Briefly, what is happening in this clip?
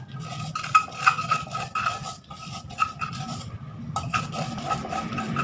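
A small plastic bag crinkling and rustling as it is handled and opened by hand, in a run of sharp crackles and clicks. A faint steady high tone runs underneath.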